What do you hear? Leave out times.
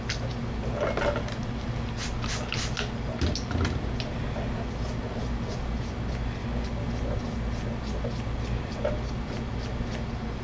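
Rag rubbing and small tool scrapes and clicks as old grease is cleaned out of a motorcycle wheel hub.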